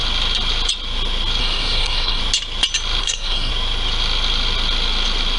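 A red high-lift farm jack being worked to raise a pickup truck with a flat tire. Its handle and ratchet give a few sharp metal clacks: one about half a second in, then three close together around the middle. Under them runs a steady low hum and a high-pitched drone.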